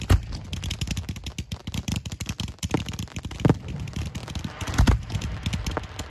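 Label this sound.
firework mortar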